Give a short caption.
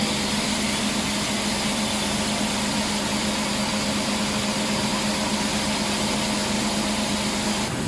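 Industrial machinery of a plastics extrusion line running: a steady drone of electric motors, drives and cooling fans.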